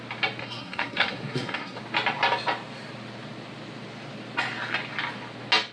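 Light clicks and taps in quick clusters as small glass nail-polish bottles and fingernails are handled, with one sharper click near the end as a bottle is picked up by its cap.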